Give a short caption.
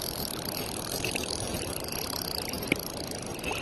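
Spinning reel being wound as a hooked small perch is brought in to the bank, over steady outdoor noise.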